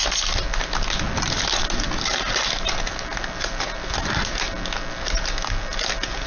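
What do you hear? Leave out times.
The crinkly wrapper of a football trading-card pack being torn open and crumpled by hand. It comes in several bouts of tearing and crinkling, with small clicks in between.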